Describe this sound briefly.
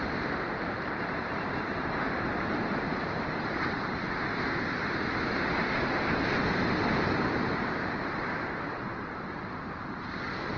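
Ocean surf breaking and washing up a sandy beach.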